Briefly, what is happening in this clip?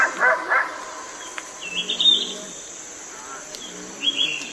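Repeated drawn-out animal calls, with high short chirps above them and a couple of sharp clicks.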